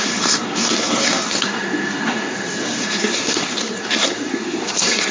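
A spatula stirring mayonnaise-coated shredded cabbage in a glass bowl: faint wet squelching with a few light scrapes and clicks against the glass, the sharpest about five seconds in.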